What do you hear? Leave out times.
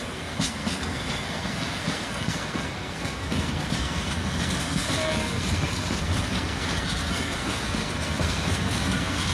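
A Class 66 diesel locomotive approaches.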